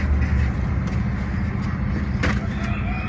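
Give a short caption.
Morning farmyard ambience: birds calling over and over in the background, over a steady low rumble.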